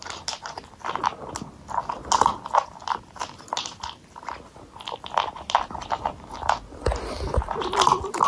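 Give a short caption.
A Siberian husky puppy eating dry kibble from a plastic bowl: quick, irregular crunching and clicking as it chews.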